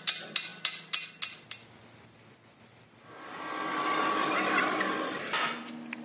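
Six quick hammer blows on metal, about three a second, each ringing briefly. A steady mechanical whir with a humming tone then swells up in the second half and eases off near the end.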